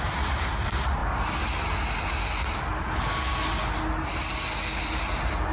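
Outdoor ambience: a steady low rumble and hiss, with a few short high chirps spaced a second or more apart.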